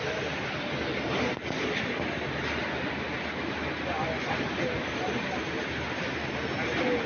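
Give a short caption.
Carton packaging machine and conveyor line running: a steady, dense clatter of moving chain, rollers and guides.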